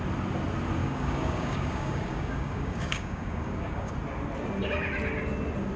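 Indistinct background voices and room hubbub in an eatery, with one sharp click about two and a half seconds in.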